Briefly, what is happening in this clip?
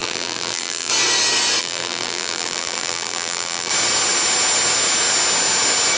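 Table saw switched on.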